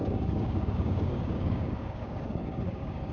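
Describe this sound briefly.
A golf cart being driven, giving a steady low rumble as it rolls along.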